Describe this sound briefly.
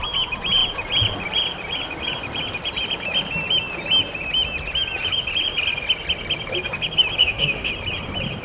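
Manx shearwaters calling at night at their colony: a dense chorus of harsh, cackling calls over a high, fast-pulsing note.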